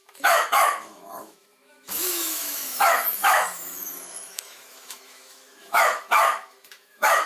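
A small dog barks at a vacuum cleaner, sharp barks in pairs, four pairs in all. About one and a half seconds in, the upright vacuum cleaner is switched on: its motor whirs up in pitch, then runs under the barking.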